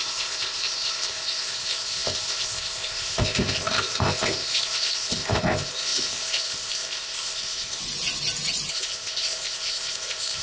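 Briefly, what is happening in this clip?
Butter melting and sizzling in a nonstick frying pan, the fizzing hiss building as the butter heats and begins to bubble. A wooden spatula knocks against the pan a few times.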